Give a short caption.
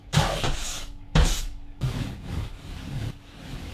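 Paint roller loaded with matt emulsion being rolled up and down a wall, each stroke a swishing rub.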